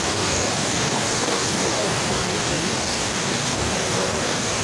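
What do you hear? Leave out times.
The Neelum River in flood, a fast muddy torrent rushing past the bank: a steady, loud rush of water with no let-up.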